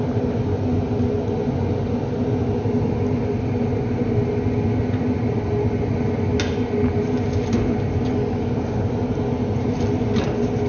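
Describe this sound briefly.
Steady mechanical motor hum, like a kitchen appliance fan running, with a few faint clicks and taps from the leaves and utensils being handled at the pot.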